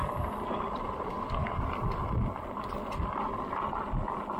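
Wind buffeting the microphone over the rolling noise of an e-bike in motion, with a steady hum and scattered small ticks.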